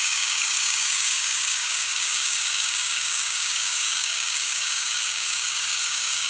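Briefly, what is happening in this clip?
Steady hiss of liquid pouring in a stream into a bowl onto a paper sign.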